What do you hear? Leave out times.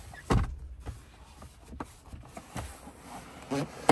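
A series of sharp clicks and knocks as the rear seat's centre armrest/seat-back section is folded down and its latch and panels bump into place.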